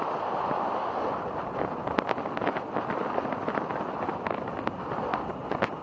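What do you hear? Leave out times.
Bicycle riding noise.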